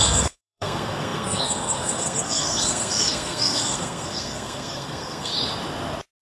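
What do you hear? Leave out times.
Small birds chirping: many short, high chirps over a steady low outdoor rumble.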